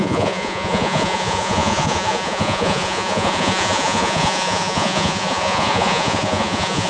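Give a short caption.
Trains running on the tracks: a steady rolling rumble of wheels on rails.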